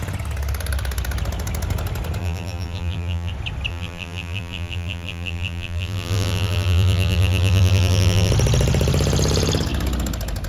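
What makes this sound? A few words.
truck engine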